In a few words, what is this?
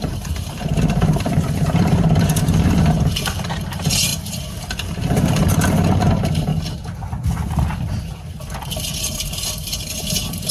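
hamster wheel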